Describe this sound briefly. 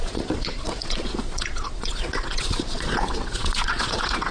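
Close-miked eating of braised beef bone marrow: wet chewing and sucking at the marrow, with many small sharp clicks and smacks throughout.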